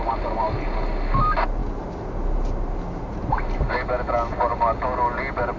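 Muffled voices talking inside a car cabin, with a pause in the middle, over the low steady rumble of the car moving slowly.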